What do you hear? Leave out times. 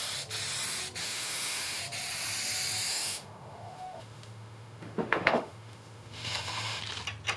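Aerosol can of clear lacquer spraying in a steady hiss.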